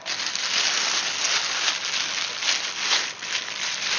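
Clear plastic bag crinkling and rustling as it is worked off a roller skate.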